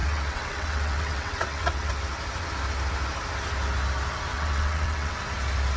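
A boat's engine runs with a steady low rumble under a hiss of wind and water. Three light clinks of glass come close together about two seconds in.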